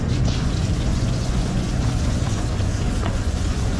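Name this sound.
wind noise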